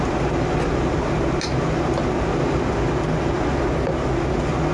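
A steel spoon stirring thick chickpea batter in a bowl, clinking against the bowl three times: near the start, about one and a half seconds in (the loudest), and about four seconds in. A steady low hum runs underneath.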